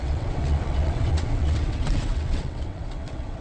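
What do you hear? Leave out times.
Bus cabin noise while driving: steady engine and road rumble.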